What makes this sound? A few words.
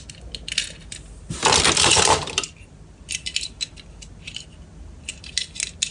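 toy cars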